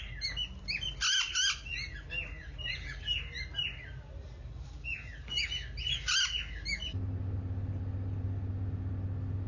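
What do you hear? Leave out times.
A flock of parrots chattering continuously.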